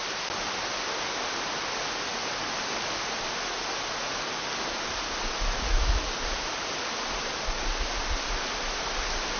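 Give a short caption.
Copperas Falls, a waterfall, pouring with a loud, steady rush of water.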